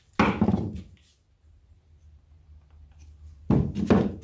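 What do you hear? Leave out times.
Wooden knocks and thunks as wooden hive-frame parts and a glue bottle are handled on a wooden workbench during gluing.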